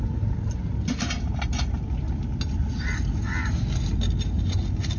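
Metal poker clinking and knocking against the stones and firewood of a wood-fired hearth as the fire under the pot is stoked, over a steady low rumble. Two short bird calls about three seconds in.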